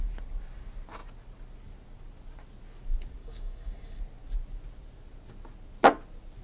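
Trading cards handled and set down onto stacks on a table: light taps and slides of card stock, with one sharper tap about six seconds in.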